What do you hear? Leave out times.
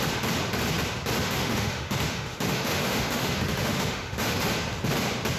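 Kerala vedikettu fireworks display going off as a dense, continuous barrage of loud firecracker bangs.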